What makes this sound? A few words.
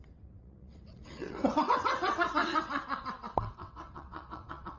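laughter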